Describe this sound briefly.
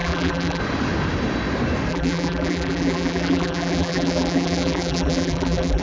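Diesel freight train running with a steady rumble.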